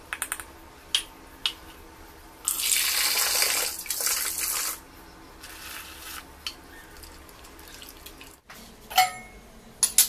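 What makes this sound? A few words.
pouring liquid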